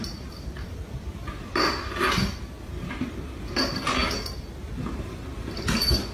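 A cat bumping down wooden stair treads one step at a time: three short clattering knocks about two seconds apart, each a quick double knock.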